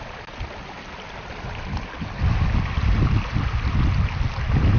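Water rushing and splashing over rock ledges in a shallow river rapid, a steady rushing hiss. About halfway through, a louder low rumble joins it.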